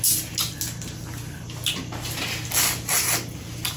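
Crawfish shells being peeled and cracked apart by hand, heard as a scatter of small sharp crackles, clicks and squishes over a faint steady low hum.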